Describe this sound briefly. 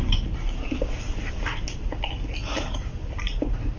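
Close-up eating sounds.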